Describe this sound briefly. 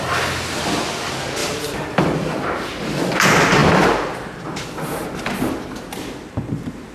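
Blue compressed-air line tubing being dragged across a concrete floor and pushed and bumped against a wall as it is fitted, giving rubbing scrapes and a few thuds.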